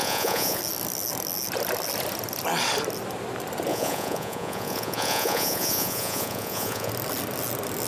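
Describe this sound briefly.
A hooked trout splashing and thrashing at the surface of the pond during the fight.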